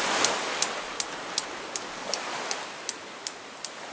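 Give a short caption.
Newton's cradle clicking.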